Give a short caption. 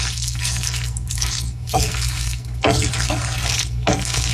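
Wooden spoon stirring egg noodles with butter and cottage cheese in a copper-coloured frying pan: soft wet squishing and scraping, with scattered knocks of the spoon against the pan.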